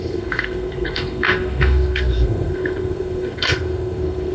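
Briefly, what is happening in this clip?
Irregular sharp clicks and taps of a screwdriver and small computer parts being handled.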